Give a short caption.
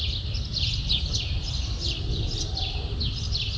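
Many small birds chirping at once: a dense, high-pitched chatter of quick chirps that goes on without a break.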